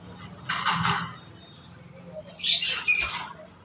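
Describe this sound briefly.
Small caged parrots squawking.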